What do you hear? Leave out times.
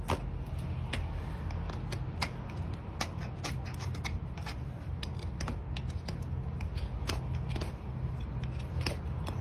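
Hoof knife paring a horse's sole and frog: irregular sharp clicks and scrapes as the blade cuts through the horn, over a steady low hum.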